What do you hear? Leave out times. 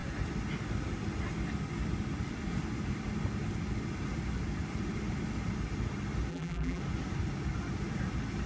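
Inside the cabin of a Boeing 737-800 on final approach: the steady low noise of its CFM56-7B engine and the airflow, heard from a window seat over the wing.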